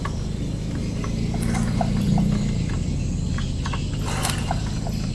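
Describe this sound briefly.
Honda Supra 125's single-cylinder four-stroke engine turned over slowly with the kick-starter, in several strokes, to make the stator's output wire spark against the frame as a test of the missing ignition. A few sharp clicks come in between the strokes.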